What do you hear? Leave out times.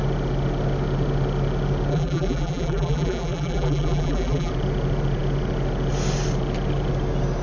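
Steady low mechanical hum that holds throughout, with three sharp clicks and two brief hisses along the way.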